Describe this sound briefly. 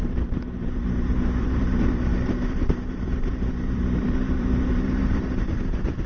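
BMW R1250 GS boxer-twin engine running steadily while the motorcycle is ridden at speed, over a heavy low rumble.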